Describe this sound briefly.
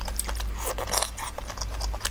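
Close-miked eating of noodle soup: chewing, slurping noodles and many small wet mouth clicks, over a steady low hum.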